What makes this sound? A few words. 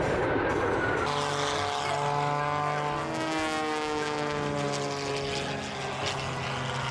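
airplane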